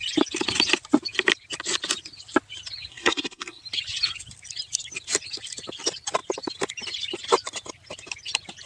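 Small steel knife cutting and notching a bamboo pole: a run of sharp clicks and scrapes, with a few louder knocks, over birds chirping in the background.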